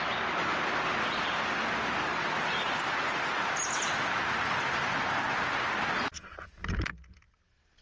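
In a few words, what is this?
underwater camera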